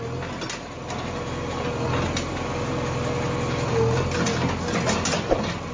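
JCB backhoe loader's diesel engine running steadily with a constant whine while its backhoe bucket digs into broken road rubble. Scattered knocks and scrapes come from the bucket, with a sharp knock about five seconds in.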